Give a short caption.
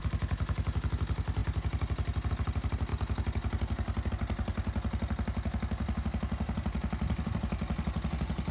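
Alfarad 250 dirt bike's air-cooled single-cylinder engine idling steadily in a fast, even pulse.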